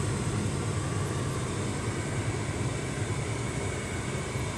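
Steady engine and road noise of a moving road vehicle heard from inside its cabin, a low, even hum.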